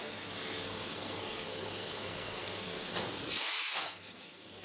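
Steady hiss from inside a Leadwell V-50L vertical machining centre's enclosure with the spindle stopped, with a louder burst of hiss about three and a half seconds in.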